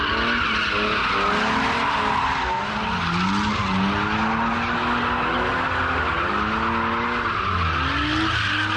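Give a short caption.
BMW E36 drift car with its engine revving up and down as it slides, and its tyres squealing on concrete.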